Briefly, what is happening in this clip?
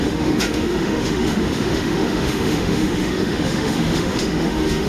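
Freight train of BOXN open wagons rolling past.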